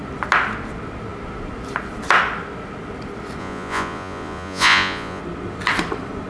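Chef's knife dicing a Roma tomato on a wooden cutting board: about seven sharp, irregularly spaced knocks of the blade striking the board, the three loudest about two seconds apart.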